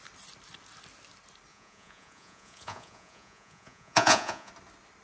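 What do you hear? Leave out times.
Carving knife and fork clinking and scraping against a steel serving tray while roast lamb legs are cut, with the blade crunching through the crisp crust.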